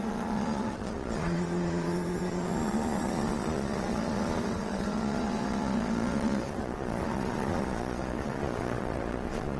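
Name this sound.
race car engine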